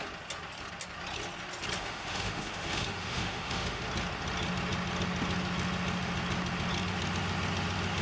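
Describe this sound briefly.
Heavy diesel engine of a crane running as it lowers a precast concrete bridge section, its engine speed stepping up and down several times under the load.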